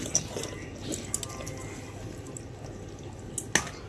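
Small dog licking at a blanket or its paw: soft, wet mouth sounds and small clicks, with one sharper click a little before the end.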